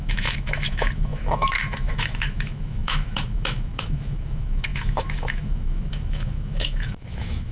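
Eggs being cracked on the rim of a stainless-steel bowl: a few sharp taps a little past two and a half seconds in, with the crackle of eggshells being pulled apart.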